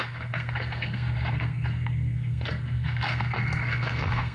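Handling noise: scattered light clicks and scrapes of objects being moved by hand, over a steady low hum that stops near the end.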